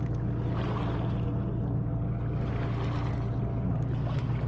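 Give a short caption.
A steady low engine drone whose pitch drifts slowly up and down, with a few swells of rushing noise over it.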